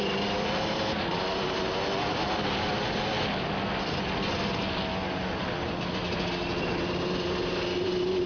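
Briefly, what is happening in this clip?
Yamaha Banshee's 350 cc two-stroke twin engine running at a steady cruise under way, heard from the rider's seat.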